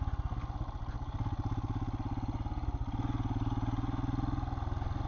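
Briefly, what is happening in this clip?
Royal Enfield Himalayan's single-cylinder engine running steadily under way, its pitch rising and falling a little with the throttle.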